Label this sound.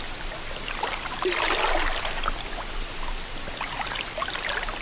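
water splashing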